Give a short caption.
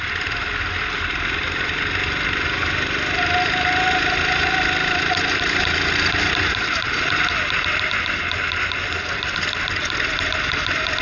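Go-kart engine heard close up from on board.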